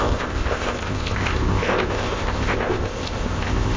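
Wheel loader's diesel engine running with a low drone under a dense crackling and clatter from the burning car beneath its bucket.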